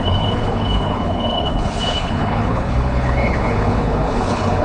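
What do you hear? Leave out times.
Tram running on its rails.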